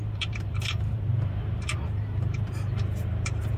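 Hand socket ratchet clicking as it is worked in short strokes, a sharp tick about once a second, over a steady low hum.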